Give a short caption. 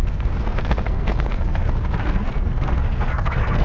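Wind buffeting a bike-mounted camera's microphone as a mountain bike rides fast over a rough dirt road, a loud steady rumble. Frequent short knocks and rattles come from the bike jolting over the bumps.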